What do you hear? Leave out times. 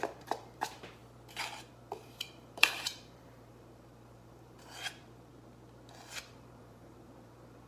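Metal spoon stirring and scraping icing in a stainless steel bowl.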